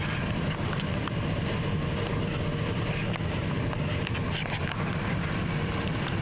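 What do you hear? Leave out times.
Claas Lexion 595 combine harvesting corn, heard from inside the cab: the engine and threshing machinery run with a loud, steady drone, with scattered short clicks over it.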